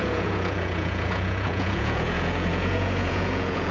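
Diesel engine of a Case backhoe loader running steadily.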